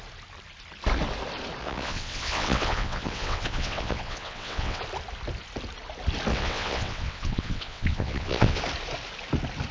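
Canoe running over a log into a fast riffle: river water rushes and splashes around the hull, with rough knocks and scrapes against the hull. It starts suddenly about a second in.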